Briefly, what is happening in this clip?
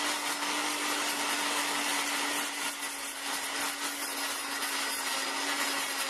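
Small handheld rotary tool running steadily at high speed, its bit grinding burrs off a metal edge.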